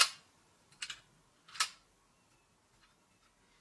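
Sharp metallic clicks from a Coteca hand rivet gun being worked in the hands: three clear ones in the first two seconds, then a few faint ticks near the end.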